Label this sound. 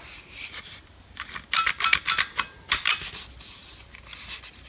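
air blower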